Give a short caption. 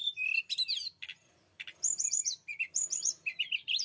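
Hill blue flycatcher singing continuously: fast, varied phrases of high trills, quick sweeping notes and sweet whistles, with short pauses between bursts.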